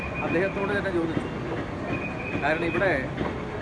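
A man's speech in a crowd, over a steady low rumble and a thin high steady tone that comes and goes.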